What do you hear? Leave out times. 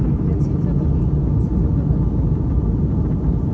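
Steady low roar of an airliner's cabin in cruise flight, the engine and airflow noise heard from inside at a window seat, unchanging throughout.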